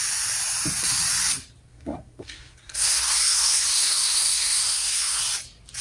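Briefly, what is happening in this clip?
Aerosol can of fast-drying spray polyurethane spraying in steady hissing passes: five long sprays broken by short pauses as the nozzle is released between passes.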